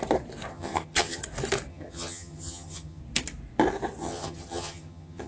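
Louis Vuitton cardboard gift box and its ribbon being handled, with scattered rustles, scrapes and light taps.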